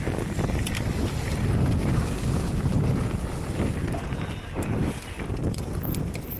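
Wind rumbling and buffeting on a DJI Osmo Action 3 camera's microphone during a fast e-mountain-bike descent, with a few sharp clicks and rattles from the bike over the rough trail.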